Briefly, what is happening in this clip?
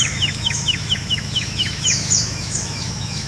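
Birds chirping and giving rapid trills over a steady, high-pitched insect drone.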